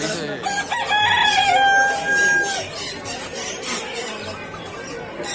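Rooster crowing once: a single long crow starting about half a second in, held steady for about two seconds and dropping at the end, over a crowd's chatter.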